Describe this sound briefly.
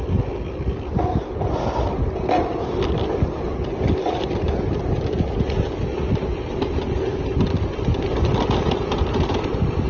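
Wind buffeting the microphone and bicycle tyres rolling over a gravel road while riding, a steady rush with uneven gusts.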